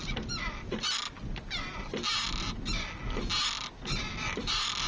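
Catalina 30 sailboat's untied boom swinging back and forth as the boat rocks in the swell, creaking with each swing: five creaks a little over a second apart. It is the noise of a boom that has not yet been tied off.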